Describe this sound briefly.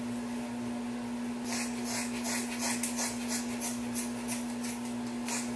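Scissors snipping repeatedly through a thick dreadlock at the scalp.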